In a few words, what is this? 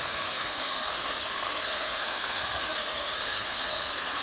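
electric turbo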